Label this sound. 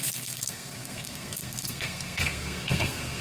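object handling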